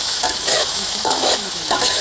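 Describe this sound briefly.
Chicken pieces and sliced onions sizzling in hot oil in a steel karahi. A metal spatula scrapes and clinks against the pan as they are stirred.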